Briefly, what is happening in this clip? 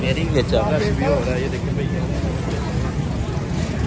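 Steady low rumble of road traffic.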